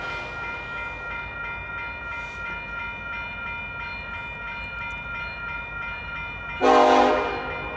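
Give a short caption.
Locomotive's Nathan K5LLA five-chime air horn blowing the grade-crossing signal: long, long, short, long.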